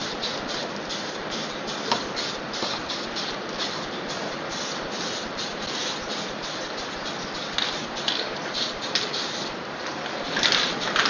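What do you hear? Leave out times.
Aerosol spray-paint can hissing steadily as paint is sprayed.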